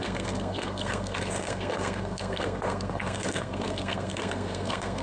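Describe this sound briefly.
Close-up eating sounds: chewing a mouthful of siomay fish dumpling with cabbage, along with a metal spoon scraping and clicking in a styrofoam food box.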